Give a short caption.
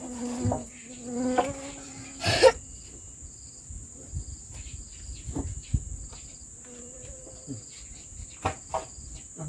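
Steady high-pitched buzz of insects.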